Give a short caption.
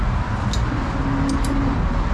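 ArcDroid CNC robot's motor-driven arm swinging through a calibration move, a faint motor hum over a steady rumble of background noise.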